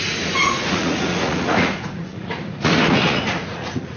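Inside an ER2T electric train car, a long hiss of compressed air with a high whistle and brief squeaks for about two seconds, then a second loud hissing burst about three seconds in, typical of the train's pneumatic doors working.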